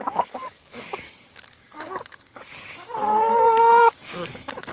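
Hens clucking in short calls, with one long, level call lasting about a second a little past two and a half seconds in that is the loudest sound.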